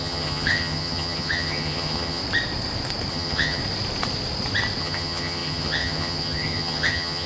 水上巷, 埔里鎮桃米里, Taiwan - In the bamboo forest
In the bamboo forest, birds sound, water droplets
Zoom H2n MS+XY
21 April 2016, ~06:00